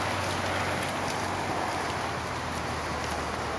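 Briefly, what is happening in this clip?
A large herd of goats on the move, many hooves pattering on soft ground as a steady rustle with fine clicks.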